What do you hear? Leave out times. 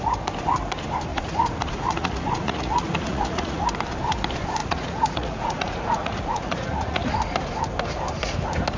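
Jump rope skipping on a concrete court.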